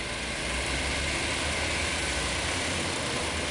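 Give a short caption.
Truck-mounted whole-tree wood chipper running under load as a whole tree is fed in and chipped.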